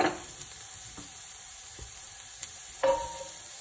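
Diced onion, carrot and celery sizzling in oil in an enameled cast-iron pot. There is a sharp click at the start, then two knocks with a short ring, about three seconds in and again just before the end, as a wooden spoon goes into the pot to stir.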